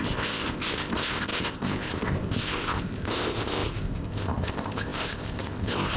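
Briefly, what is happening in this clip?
Packing peanuts being put into a cardboard shipping box around an item to hold it in place: an irregular crinkling rustle with many small crackles and clicks.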